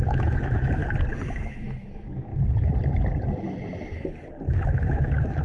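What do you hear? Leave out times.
A diver's scuba regulator underwater.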